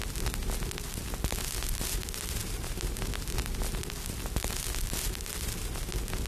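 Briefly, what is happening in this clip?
Vinyl record surface noise: crackle and scattered pops over a steady low hum.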